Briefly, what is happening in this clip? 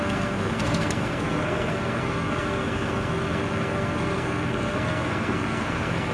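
Engine of a heavy vehicle running steadily at an even speed.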